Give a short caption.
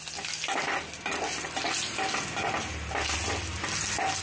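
Tempering seeds, dried red chillies, crushed onion and curry leaves frying in hot oil in an aluminium pot.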